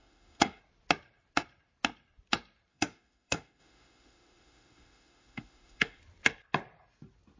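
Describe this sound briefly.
Wood being chopped by hand, with sharp blade strikes into wood. There is a single blow.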